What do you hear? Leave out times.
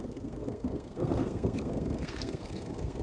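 Small outboard motor on an inflatable dinghy running at low speed, under an uneven low rumble of wind and water.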